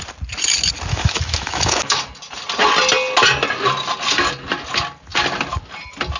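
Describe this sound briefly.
Stainless steel wood-stove chimney pipe being handled and fitted, sections clinking and scraping against each other, with rustling of the tent's shiny fabric.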